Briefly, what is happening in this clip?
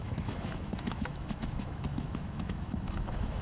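Hoofbeats of a horse cantering on arena sand as it jumps a small cross-rail fence.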